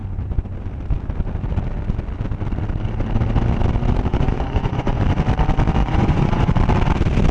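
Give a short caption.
Seat Leon Copa race car at speed, heard onboard as a dense, rough rumble of engine and road noise.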